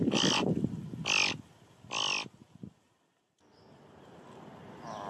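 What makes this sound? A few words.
raven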